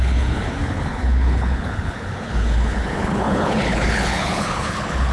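Road traffic: a car passing, its noise swelling about three and a half seconds in, over repeated low rumbles about every second and a half.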